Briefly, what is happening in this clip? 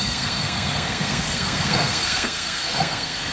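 Ol49-59 steam locomotive hissing steadily.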